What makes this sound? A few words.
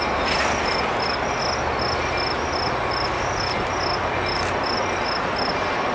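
insect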